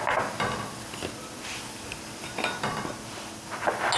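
A few light clinks and taps of kitchen utensils against glass bowls, the clearest near the start, about two and a half seconds in and near the end.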